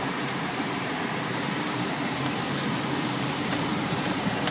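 A 4x4's engine running steadily, heard from inside the cabin as it drives along a muddy dirt track, with tyre and road noise and a few short ticks.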